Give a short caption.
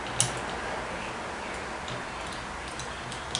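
Light, scattered clicks and ticks of a small screwdriver and screws being handled against a plastic shower valve cartridge.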